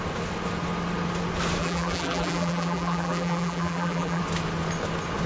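Inside a moving MCI D4000 coach: its Detroit Diesel Series 60 engine runs with a steady low hum under road noise. A brief, loud clatter comes about halfway through.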